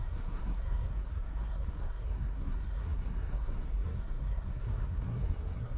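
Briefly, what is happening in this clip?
A vehicle driving: steady low road and engine rumble, with a faint steady high tone above it.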